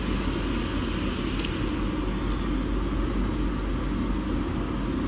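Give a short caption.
Automatic shrink-wrap packaging machine running: a steady mechanical hum that does not change, with a few short clicks and brief high hissing sounds at times.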